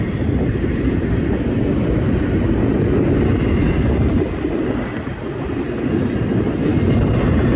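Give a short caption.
Norfolk Southern freight train rolling past, a steady loud noise of its wheels on the rails.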